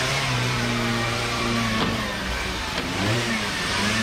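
2012 Peugeot 207's engine pulling the car slowly up a car-transporter ramp, running steadily and then revved up and back down about three seconds in.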